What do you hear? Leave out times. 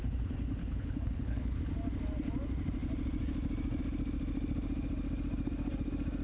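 A Honda CTX700N 670cc parallel-twin motorcycle engine running at idle and low speed, amid other motorcycles running nearby.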